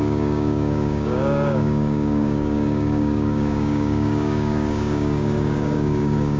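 Motorboat engine running steadily at speed, with water rushing along the hull as the boat cuts through floodwater.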